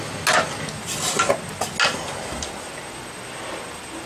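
A few light clicks and taps as a tennis racket is handled and set down on a wooden balancing jig; the sharpest come about half a second in and about two seconds in.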